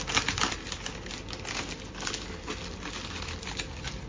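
Small plastic bags of diamond painting drills crinkling as they are handled and shifted on the table, in quick, irregular crackles.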